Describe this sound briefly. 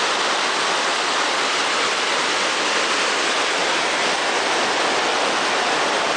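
Small mountain waterfall cascading over rocks: a steady, unbroken rush of water.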